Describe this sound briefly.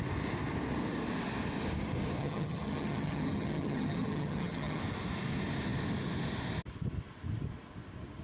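Jet airliner engines running loud and steady, with a faint high whine over a broad roar.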